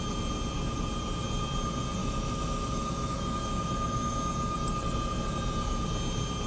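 Aircraft engine noise heard from on board: a steady low rumble with a constant high whine.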